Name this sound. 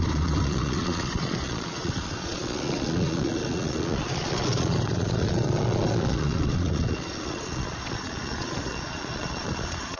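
motorbike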